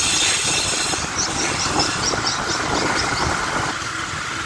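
Honda Future 125 motorcycle being ridden along a street: wind rushing over the bike-mounted microphone with road and engine noise underneath. A short run of faint high chirps comes in about a second in.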